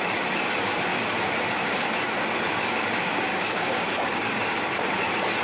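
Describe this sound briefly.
High Speed Train (InterCity 125) running along the line, heard from an open window: a steady rush of wind and wheel-on-rail noise with scattered sharp clicks.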